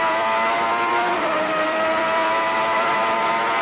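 1991 Ferrari Formula 1 car's V12 engine at high revs, heard onboard. Its pitch holds nearly level, with one brief break about one and a half seconds in, like a gear change.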